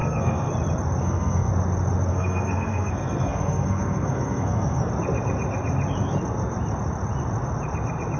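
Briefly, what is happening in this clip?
Night crickets: a steady, high, pulsing trill.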